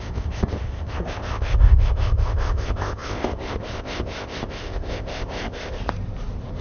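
Stiff-bristled detailing brush scrubbing grime off a truck's undercarriage in quick back-and-forth strokes, about five a second. A low rumble comes in about two seconds in for around a second.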